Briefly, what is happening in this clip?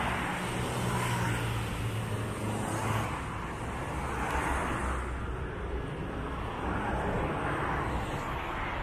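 City road traffic.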